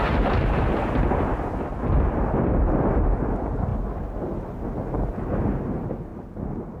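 A thunderclap breaks in suddenly and rolls on in rumbling swells, dying away over about eight seconds.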